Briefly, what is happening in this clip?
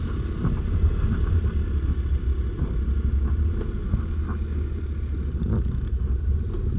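Stels Guepard 850 ATV engine running while riding off-road, its level rising and easing with the throttle, with some clatter over rough ground.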